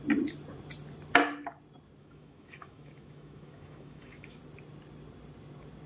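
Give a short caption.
Eating by hand: fingers squishing and mixing milk-soaked rice in a steel plate.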